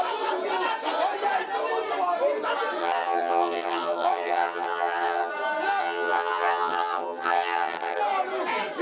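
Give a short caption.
Congregation praying aloud all at once: many voices overlapping in a steady, unintelligible babble.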